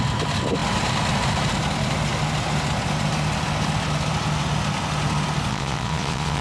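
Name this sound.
engine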